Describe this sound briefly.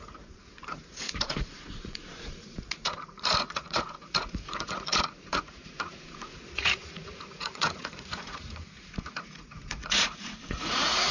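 Scattered sharp clicks and knocks.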